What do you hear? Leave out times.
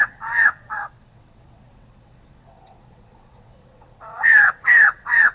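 Female white-crested laughingthrush calling.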